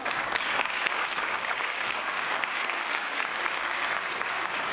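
Audience applauding: dense clapping that swells at the start and holds steady, easing a little near the end.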